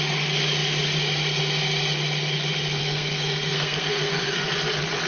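Food processor motor running steadily with a low hum, blending pesto as olive oil is drizzled in through the feed tube.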